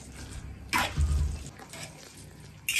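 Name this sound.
cutlery on pan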